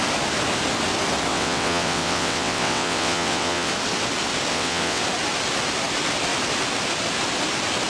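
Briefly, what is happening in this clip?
Probiy waterfall on the Prut River: whitewater rushing steadily over rock ledges in an even, unbroken rush of noise.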